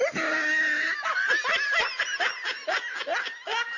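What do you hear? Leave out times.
Several people laughing together, loud, high-pitched peals of laughter overlapping one another.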